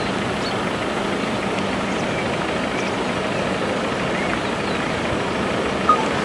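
Steady low hum of a distant truck-mounted drilling rig's engine running, under an even hiss, with faint chirps and one brief, sharper chirp about five and a half seconds in.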